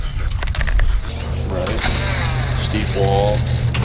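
A steady low engine drone sets in about a second in and holds. Those on the water take it first for a boat and then for a plane. A few sharp clicks and a brief murmur of voices come over it.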